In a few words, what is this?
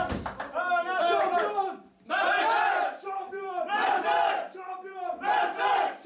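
crowd chant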